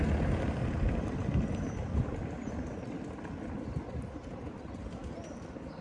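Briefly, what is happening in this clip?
A car passing close by and driving away over cobblestones.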